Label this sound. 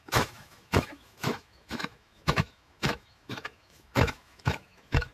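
mattock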